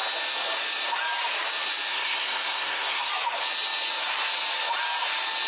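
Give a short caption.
CNC left-and-right tube bending machine running through a bend: a steady whirring with a few sharp clicks as the head and clamps move, with voices in the background.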